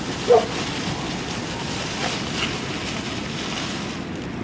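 Hookah water bubbling, a steady crackly hiss, as the smoker draws smoke through the hose. A dog gives a brief yip about half a second in.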